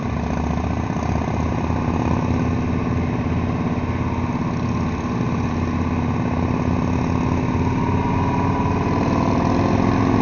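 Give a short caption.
Touring motorcycle engine running under way, its pitch rising and falling as the bike works through the curves.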